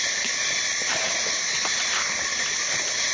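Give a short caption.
Steady, high-pitched buzzing chorus of tropical forest insects, holding level throughout, with scattered crunches and snaps of footsteps on dry leaf litter.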